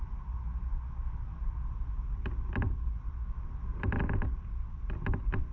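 Steady low rumble of a motorcycle ride, broken by a few short sharp knocks and rattles: two about halfway through, a quick cluster a second later, and two or three more near the end.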